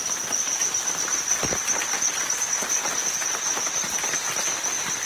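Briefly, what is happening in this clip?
A steady chorus of rainforest insects, one continuous high-pitched shrill that holds at the same pitch throughout.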